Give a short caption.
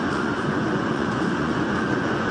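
Daejeon Metro Line 1 subway train running at speed through a tunnel: a steady noise of wheels on rail and rushing air.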